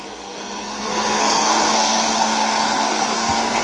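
Natural-gas automated side-loader garbage truck's engine running as the truck pulls away, growing louder about a second in, with a steady hum throughout.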